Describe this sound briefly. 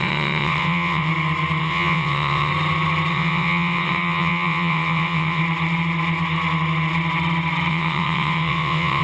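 Quadcopter's motors and propellers running steadily as heard from its onboard camera, the pitch shifting in steps a few times with the throttle.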